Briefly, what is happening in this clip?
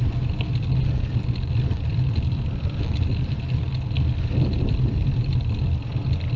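A single-decker bus passing close by.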